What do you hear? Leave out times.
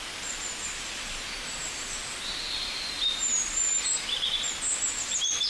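Weaver birds chattering: a busy run of short chirps and buzzy, sizzling trills that come in quick spells with short pauses between them, over a soft steady hiss.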